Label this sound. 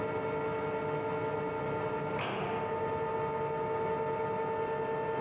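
lathe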